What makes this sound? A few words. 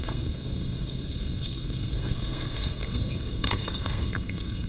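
ambience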